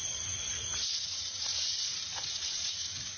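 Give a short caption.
Loud, steady, high-pitched chorus of forest insects.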